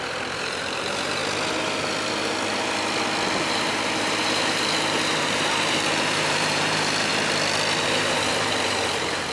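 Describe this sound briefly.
Sonalika farm tractor's diesel engine running under load as it drags a rotary tiller through flooded paddy mud, its note wavering a little.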